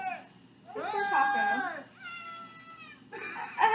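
Three cat-like cries from an animal in a meme clip, played through a TV's speaker: a short falling one, a longer one that rises, holds and falls, and a higher, steadier one that trails off.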